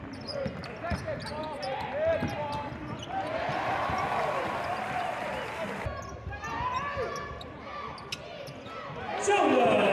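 Basketball bouncing on a hardwood court during live play, with players' voices and arena background noise, and one sharp smack late on.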